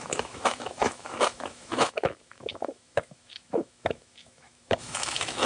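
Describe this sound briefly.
Close-miked chewing and biting of Dubai chocolate cake: soft sponge and pistachio cream, with the toasted kadaif shreds crunching in many quick, crisp crackles.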